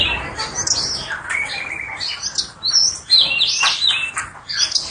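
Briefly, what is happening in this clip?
Small birds chirping and calling, with many short chirps scattered throughout.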